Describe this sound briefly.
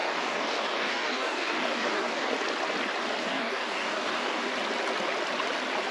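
Shallow, rocky river running over stones: a steady rushing of water.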